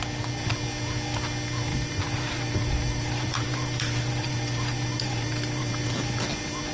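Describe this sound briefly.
Hand screwdriver turning small self-tapping screws into a machined metal microphone end plug: faint, irregular clicks and scrapes of metal on metal, a few sharper ticks, over a steady electrical hum.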